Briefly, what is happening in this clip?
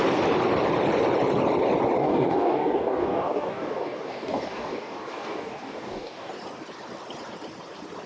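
Fast river current rushing steadily, the river running high and swollen from rain.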